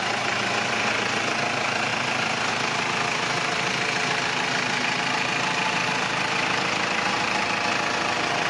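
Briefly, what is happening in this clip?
New Holland Boomer 40 compact tractor's diesel engine idling steadily.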